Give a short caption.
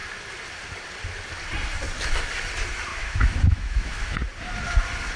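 Running water hissing steadily in an enclosed water-slide tube.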